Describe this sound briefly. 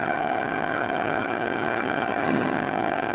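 Toolmex TUR-630A engine lathe running, a steady machine hum with a high gear whine from its drive.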